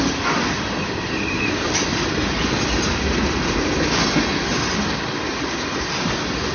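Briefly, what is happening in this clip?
Freight train's tank cars rolling steadily past: continuous rumble of steel wheels on rail with clickety-clack, and scattered sharp clicks as wheels pass over the joints.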